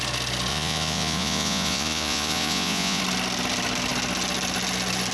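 A steady, engine-like motor hum that grows a little louder after about a second, with no gunshots.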